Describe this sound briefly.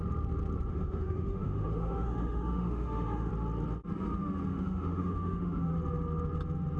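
Four-stroke ATV engine running under way, heard from the riding quad: a steady low rumble whose pitch rises and falls as the throttle is worked.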